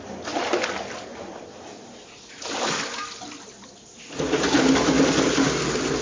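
Water swishing and splashing in a stainless-steel food-processing bowl, coming in surges. About four and a half seconds in, a louder, steady machine hum with a low drone takes over as a mixing vat runs.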